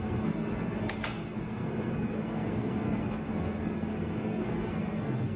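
Hand tin snips cutting thin sheet steel, trimming the corners off a repair panel: a few faint clicks, two close together about half a second in. Under them runs a steady machine hum with a constant low drone.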